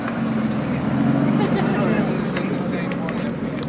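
Aston Martin Vanquish S's V12 engine running at low revs as the car pulls slowly away, its note swelling about a second in and easing off near the end.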